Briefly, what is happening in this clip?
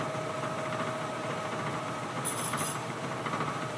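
Gear hobbing machine cutting the teeth of a motorcycle sprocket, its hob turning under a flood of cutting oil.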